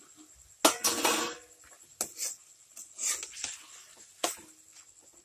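Black plastic ladle scraping and knocking against a metal kadai while stirring a thick egg and tomato mixture: a long scrape about half a second in, then a few sharp knocks and shorter scrapes.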